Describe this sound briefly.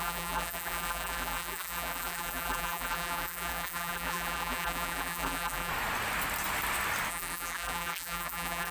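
Wood fire in a small secondary-combustion camp stove crackling, with a few sharp pops.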